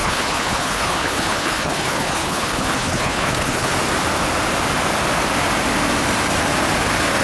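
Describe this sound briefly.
Steady city road-traffic noise.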